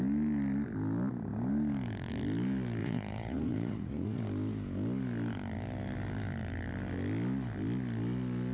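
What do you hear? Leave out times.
Snowbike's dirt-bike engine under throttle while riding through powder, its revs rising and falling quickly in repeated surges.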